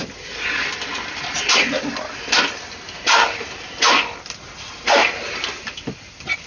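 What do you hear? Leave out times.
Household iron worked over a cotton mask.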